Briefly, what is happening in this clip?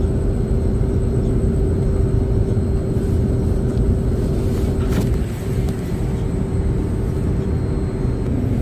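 LG Multi V VRF outdoor unit running: a steady hum with one constant mid tone over a low rumble.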